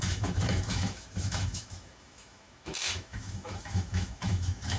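Hand screwdriver backing small screws out of an Apple II floppy drive's logic board: a run of small clicks and scrapes of metal on metal, with a louder, longer scrape about three seconds in.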